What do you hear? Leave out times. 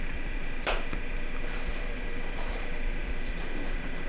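Tablet being pressed into its plastic folio case.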